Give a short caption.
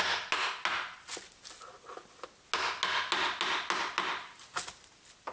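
Wooden mallet striking an upholsterer's ripping chisel to prise out old tacks and tear the old cover off a wooden chair's seat rail.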